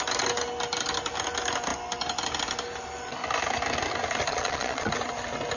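KitchenAid electric hand mixer running at low speed, its beaters whipping heavy cream with condensed milk in a glass bowl: a steady motor hum with a rapid clatter. From about the middle on, a silicone spatula scrapes the bowl's sides alongside the beaters.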